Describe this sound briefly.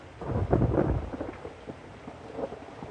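Thunder rumbling over steadily falling rain.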